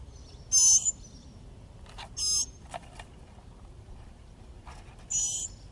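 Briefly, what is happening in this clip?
Mockingbirds at the nest calling.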